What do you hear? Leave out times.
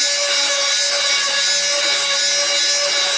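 Electric palm sander running at a steady speed with a constant motor hum, its sandpaper pad rubbing along the edge of a wooden ring.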